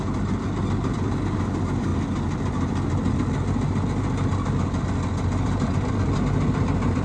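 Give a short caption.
Mahindra Arjun Novo 605 DI tractor's diesel engine running steadily while driving a Gahir Nippy45 mini combine harvester attachment as it cuts rice, a continuous drone with mechanical clatter.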